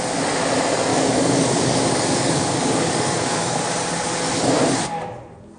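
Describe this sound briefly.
Pressure washer spraying a jet of water onto the fire brick dome of a pizza oven under construction, rinsing it clean: a steady hiss of spray with a faint motor hum underneath.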